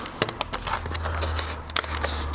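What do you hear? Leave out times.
Handwork in a window jamb.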